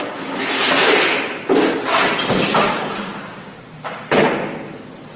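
Hockey goalie's skates scraping across the rink surface in lateral pushes, with sharp thuds as the leg pads drop to the surface. The loudest thud comes about four seconds in.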